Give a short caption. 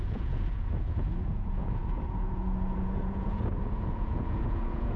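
Lotus sports car's engine and a heavy road and wind rumble heard from inside the cabin at about 80 mph, the engine note climbing slowly as the car accelerates.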